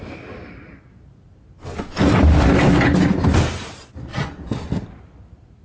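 Bedding rustling close to the microphone as someone moves under a blanket: a loud noisy rustle of about two seconds starting about one and a half seconds in, a few shorter rustles after it, and a sharp click at the very end.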